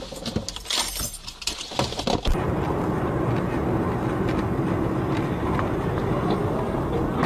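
A few sharp knocks and clicks in the first two and a half seconds, the loudest just after two seconds in. Then the steady road and engine noise of a car driving, heard from inside the car.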